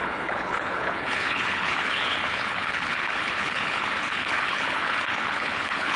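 Steady outdoor hiss picked up by a trail camera's microphone, with a few sharp clicks and ticks scattered through it. The sound cuts off abruptly near the end.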